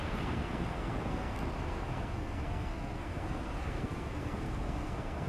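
Steady low rumble of a car driving at moderate speed, tyre and wind noise with no sudden sounds.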